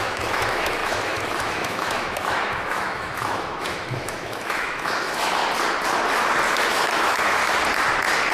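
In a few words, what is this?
applause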